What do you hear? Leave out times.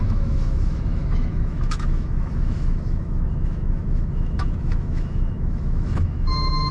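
Renault T480 truck's diesel engine idling, heard as a steady low rumble inside the cab, with a reversing alarm beeping at a regular pace throughout.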